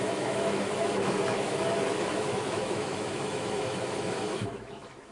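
AEG Lavamat Protex L72475FL washing machine in its wash phase: the motor turns the drum and tumbles the wet laundry with a steady run of water sounds. Near the end the sound drops away sharply as the drum comes to rest.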